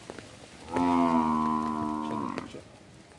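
A cow mooing once: one long call of about a second and a half, starting a little over half a second in and dipping slightly in pitch as it ends.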